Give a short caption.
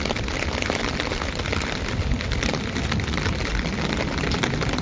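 Steady rain falling, an even hiss of drops with a low rumble underneath.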